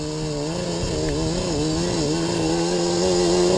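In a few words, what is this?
ATV engine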